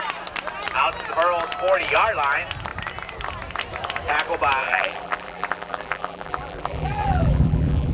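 People shouting and calling out indistinctly beside a football field, high-pitched voices rising and falling, with scattered sharp clicks. Wind begins buffeting the microphone with a low rumble about six and a half seconds in.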